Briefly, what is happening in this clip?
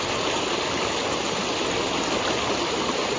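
Hill stream (gadhera) rushing steadily, an even, unbroken noise of flowing water.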